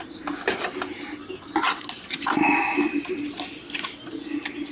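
Trading cards and hard plastic top loaders being handled: a run of light clicks, taps and short sliding scrapes, busiest and loudest about one and a half to two and a half seconds in.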